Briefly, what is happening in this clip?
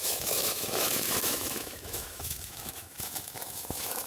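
Rustling and crunching of dry vegetation, in four or five uneven bursts.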